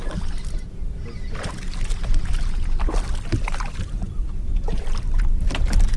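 A hooked bass splashing at the surface beside a boat while a spinning reel is cranked, with a series of short, irregular splashes and clicks about one and a half to five and a half seconds in. A steady low rumble runs underneath.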